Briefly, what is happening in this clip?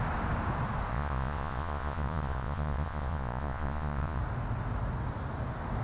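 Steady road traffic noise from cars passing on a multi-lane road, a continuous hum with a low drone.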